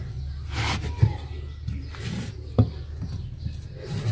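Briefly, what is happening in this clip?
Knife blade cutting and scraping slits into a mud-and-straw clay tandoor lid: faint, irregular short scratches with several sharp clicks as the blade digs in.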